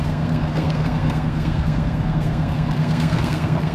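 Boat motor running steadily, a low even hum.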